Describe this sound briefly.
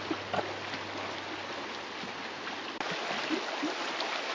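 Creek water flowing in a steady hiss.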